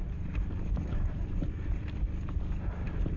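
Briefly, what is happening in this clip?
Mountain bike ridden over bumpy grass onto a gravel track: a steady low rumble of tyres and wind on the microphone, with frequent irregular knocks and rattles as the bike jolts over the rough ground.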